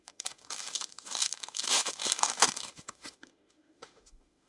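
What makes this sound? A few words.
card pack wrapper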